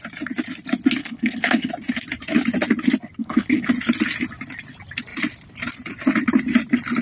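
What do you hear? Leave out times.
Shallow water splashing and sloshing irregularly as a long-handled hand net is swept and scooped through it to catch trapped fish.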